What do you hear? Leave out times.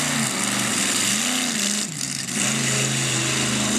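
Monster truck engine revving hard, its pitch rising and falling again and again as the throttle is worked.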